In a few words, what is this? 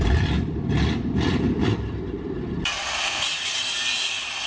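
angle grinder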